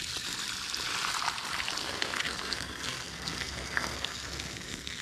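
Water running and splashing steadily, flush water from an engine's cooling system.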